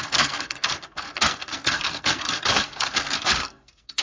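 Coping saw sawing through the lip of a plastic RV vent cover in fast back-and-forth strokes, about four a second, stopping about three and a half seconds in as the last cut is finished.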